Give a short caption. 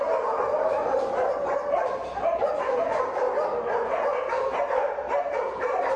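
Many kennelled dogs barking and yipping at once, a loud unbroken chorus of overlapping barks.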